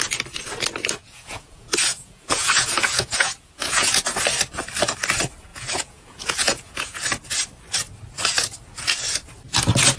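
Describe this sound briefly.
Clear plastic packaging bag crinkling and rustling as small packaged items are slid into it and handled.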